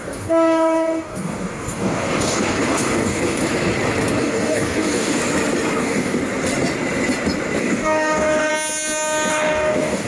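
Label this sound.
freight train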